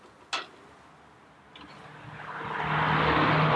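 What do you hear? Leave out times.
A vehicle passing by.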